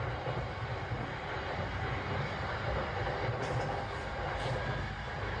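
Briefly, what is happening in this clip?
Running noise heard inside the motor car of a JR East E233-7000 series electric train travelling between stations: a continuous rumble of wheels on the rails.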